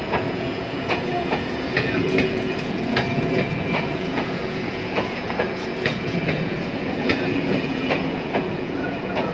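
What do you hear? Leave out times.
Passenger train coaches rolling past at low speed, wheels clicking over rail joints with some squeal, fading as the train goes away.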